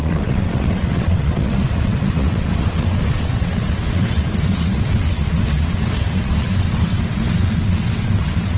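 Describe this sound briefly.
Freight cars of a manifest train rolling past at close range: a steady rumble of steel wheels on rail, with scattered clicks as the wheels pass over the rail joints.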